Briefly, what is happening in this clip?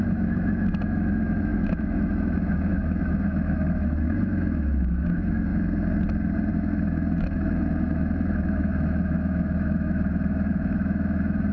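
On-board sound of a BMW G 650 GS single-cylinder motorcycle cruising at steady speed, its engine running evenly under wind and road noise.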